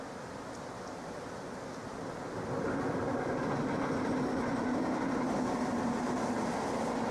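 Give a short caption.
Freight train of swap-body wagons rolling by on the tracks.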